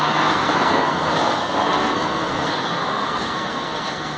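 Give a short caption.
Road traffic on a city street: a steady hum of engines over a wash of traffic noise.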